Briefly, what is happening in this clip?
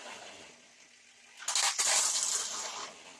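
Sharper Image Thunder Tumbler remote-control stunt car spinning on one wheel on a concrete floor, its motors whirring and its plastic wheels and body scraping and rattling.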